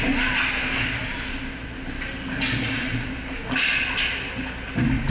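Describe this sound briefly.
Hockey practice on an indoor ice rink: skate blades scraping and hissing on the ice.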